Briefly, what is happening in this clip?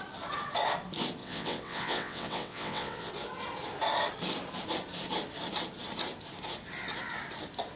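Rice being ground by hand on a flat grinding slab with a cylindrical roller: repeated rubbing, scraping strokes as the grains are crushed into paste.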